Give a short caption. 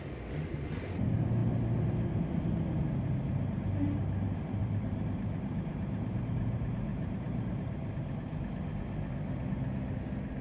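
An engine running at idle: a steady low drone that shifts a little in pitch and level now and then.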